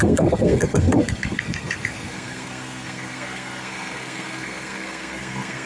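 Loud rustling and knocking for about the first second and a half, with a run of quick light clicks that fades out about two seconds in. After that, only a steady low mechanical hum, like a motor running in the background.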